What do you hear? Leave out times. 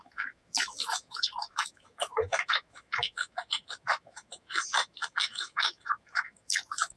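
Close-miked wet chewing of a mouthful of noodles: a steady run of short smacking mouth clicks.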